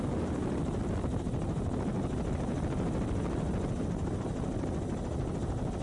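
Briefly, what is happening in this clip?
Helicopter in flight heard from on board: a steady, dense drone of rotor and engine with a fast flutter.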